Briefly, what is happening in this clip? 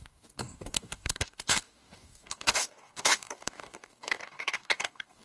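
Cordless impact driver run in short bursts to back out the fasteners of the driver's-side footrest (dead pedal), amid many sharp clicks and clatter of small metal parts and tools being handled.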